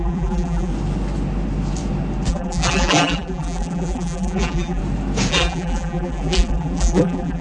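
A few short knocks and clunks of things being handled, with a loud one about three seconds in and three lighter ones later, over a faint steady hum.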